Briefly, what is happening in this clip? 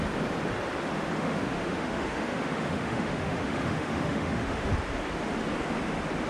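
Pecos River rapids rushing, a steady noisy roar of whitewater over rocks.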